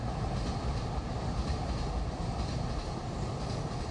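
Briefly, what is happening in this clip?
Long container freight train passing.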